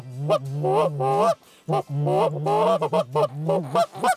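Goose call blown with the voice to make the murmur, a rolling series of low, moaning goose notes, the content chatter of geese at rest. It runs as a continuous growl, breaks briefly under one and a half seconds in, runs on, and near the end turns choppier into separate short notes about three a second.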